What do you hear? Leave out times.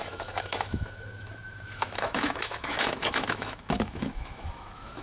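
Plastic cassette tape cases clacking and rattling as they are picked up and set down.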